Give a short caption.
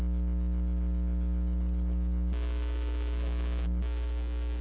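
Loud, steady electrical mains hum in the recording, a deep drone with a stack of higher steady tones above it.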